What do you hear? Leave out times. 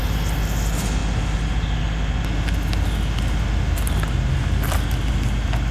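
Steady rumble of road traffic on the bridge overhead, with a few faint clicks.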